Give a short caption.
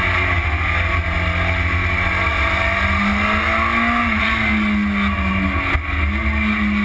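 Motorcycle engine ridden hard, its note rising and falling over and over with a few sudden drops, under heavy wind rumble on the tank-mounted camera's microphone.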